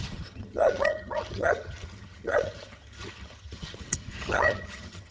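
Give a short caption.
A dog barking.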